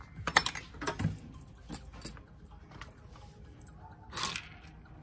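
Small parts and tools being handled on a workbench: a short scrape, then a cluster of clicks and knocks about half a second in, and another brief scrape near the end.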